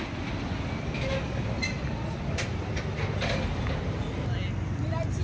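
City street traffic in a jam: a steady low rumble of vehicles, broken by a few sharp knocks. A voice rises in pitch near the end.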